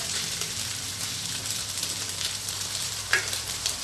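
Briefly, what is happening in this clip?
Eggs, pork and sliced pork sausage sizzling in lard in a stainless steel wok while a spatula stirs them.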